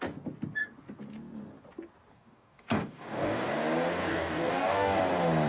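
A few scattered knocks and clicks, then a sharp car-door slam about two and a half seconds in. A vintage Citroën Traction Avant's engine then starts and runs, its pitch rising and falling as it revs to pull away.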